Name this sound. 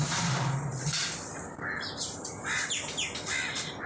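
bird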